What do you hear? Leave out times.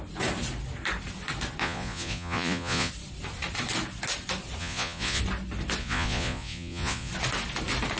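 Stiff gold and pink decorative paper crinkling and rustling as two sheets are folded and pinched together by hand, with many short, irregular crackles.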